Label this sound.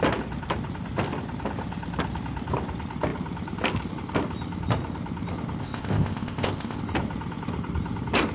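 footsteps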